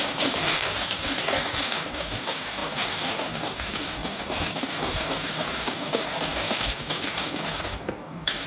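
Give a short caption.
Wire balloon whisk beating egg into creamed butter and sugar in a stainless steel bowl: rapid, even strokes of wires scraping and clinking against the metal.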